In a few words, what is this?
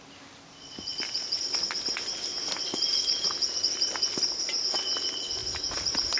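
insects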